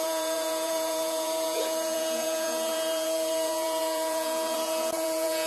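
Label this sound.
machine hum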